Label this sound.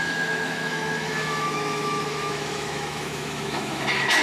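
forklift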